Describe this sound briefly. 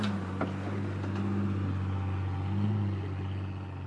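Chevrolet S-10 Blazer's engine pulling under load as the 4x4 climbs a steep sand slope.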